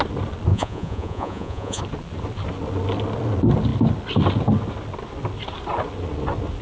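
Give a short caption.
Gill net being hauled by hand into a small fishing boat: rustling of net and line, with scattered sharp knocks against the hull over a low steady rumble.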